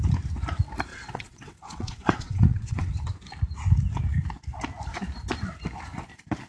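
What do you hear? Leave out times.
Footsteps of several runners in running shoes passing close by on a brick-paved path, a quick irregular patter of footfalls.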